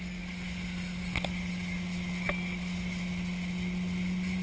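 Motorboat engine running steadily at towing speed, with the rush of wind and churning wake, its pitch edging up slightly near the end. Two sharp knocks stand out, a little over a second in and again at about two and a half seconds.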